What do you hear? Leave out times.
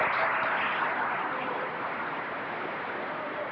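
The last notes of a grand piano dying away.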